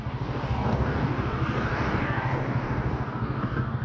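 Motorcycle engine running steadily with an even, rapid pulsing exhaust beat, under a steady rush of wind.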